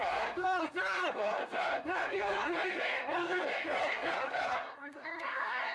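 A group of about thirty people shouting a rhythmic chant in unison, about two to three loud syllables a second. The chant stops about four and a half seconds in, leaving a quieter murmur of mixed voices.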